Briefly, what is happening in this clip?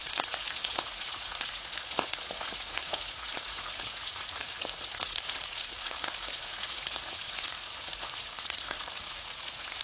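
Three eggs frying in oil in a nonstick pan: a steady sizzle with frequent small pops and crackles.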